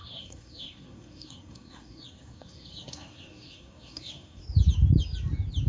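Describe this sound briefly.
Chicks peeping.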